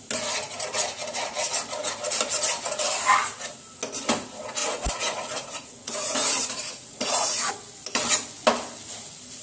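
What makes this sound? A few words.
frying pan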